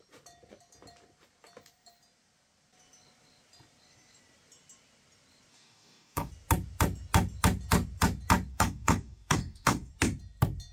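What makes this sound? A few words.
hammering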